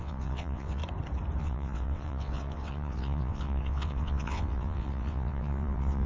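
Bull terrier gnawing at a whole raw chicken, with irregular wet crunching and clicking as its teeth work the meat and bone, over a steady low rumble.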